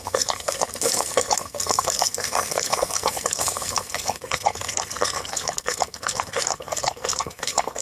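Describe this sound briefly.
Weimaraner lapping water from a plastic travel-bottle trough.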